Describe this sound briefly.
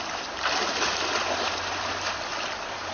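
Shallow, stony mountain river running steadily, with splashing from someone wading through the water.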